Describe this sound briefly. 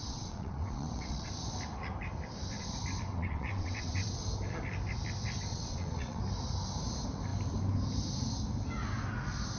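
Insects chirping.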